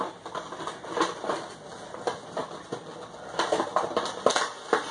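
Hands pulling a boxed collectible figure out of its cardboard box and clear plastic insert: irregular rustles, crinkles and small clicks, the figure held tight in the packaging.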